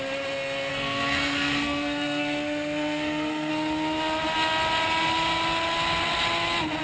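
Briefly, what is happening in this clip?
Toyota Corolla Super TC 2000 race car's engine heard onboard, accelerating hard along a straight after a corner. Its note climbs slowly and steadily.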